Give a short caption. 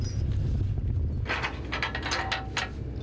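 Low steady rumble of the trawler's engine.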